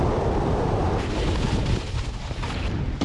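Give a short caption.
Wind buffeting an action camera's microphone while a snowboard slides and scrapes across firm snow at speed.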